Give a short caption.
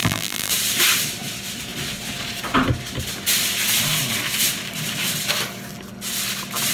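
Eating and table-handling sounds: a fork against a foam takeout clamshell, the foam lid being shut, and scattered clicks, scrapes and rustles.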